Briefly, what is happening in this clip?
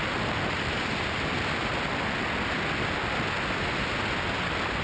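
Steady, loud rushing noise of wind blowing over a GoPro camera mounted on a Bixler RC plane in flight.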